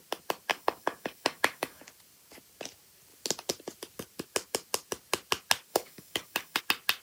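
Long fingernails tapping rapidly on a hollow chocolate egg: a fast, even run of sharp clicks, about five a second, with a short pause partway through.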